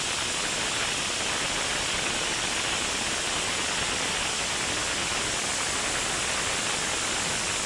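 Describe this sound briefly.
Steam locomotive 60163 Tornado, a Peppercorn A1 Pacific, with a loud steady hiss of escaping steam.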